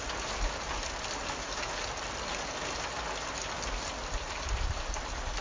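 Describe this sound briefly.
Heavy rain falling steadily, an even hiss of drops.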